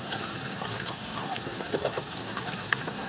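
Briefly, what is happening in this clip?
Calm water, very faint.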